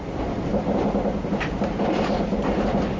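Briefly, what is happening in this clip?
Running noise of a JR 381 series electric train heard from inside the passenger car.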